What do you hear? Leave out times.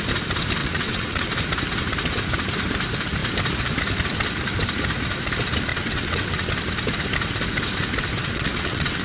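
Yoshida Type D 2.5 hp single-cylinder kerosene stationary engine running steadily with a rapid, even exhaust beat while belt-driving a straw rope making machine.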